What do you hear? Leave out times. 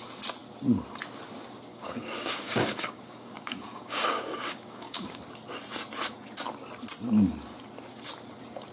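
A person eating noodle soup close to the microphone: chewing and lip-smacking clicks all through, with three short, low, falling hums.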